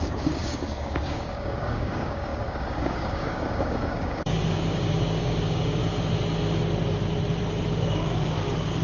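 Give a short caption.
Diesel engine of a loaded logging truck running as it reverses slowly, with a few short hisses.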